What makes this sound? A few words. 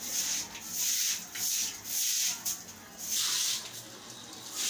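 broom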